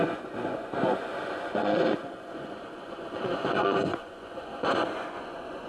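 Spirit box scanning through radio frequencies: a steady static hiss broken by about six brief snatches of broadcast voice and tone. The loudest come a little after one and a half seconds in and about three and a half seconds in.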